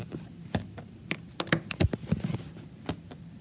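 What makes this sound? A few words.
clicks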